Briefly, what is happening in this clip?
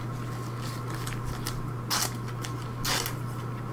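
Gloved hands handling a trading card: scratchy rubbing and scraping of the card.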